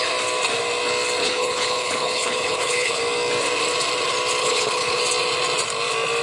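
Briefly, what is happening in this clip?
Small DC motor of a homemade plastic-bottle vacuum cleaner running with a steady whine, its pitch shifting slightly now and then.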